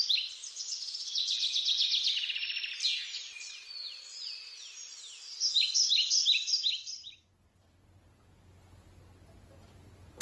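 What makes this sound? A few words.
songbird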